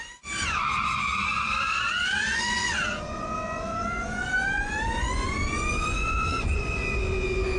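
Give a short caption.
Electric motors of the Mustang Mach-E 1400 drift car whining, the pitch swinging up and down as it drifts.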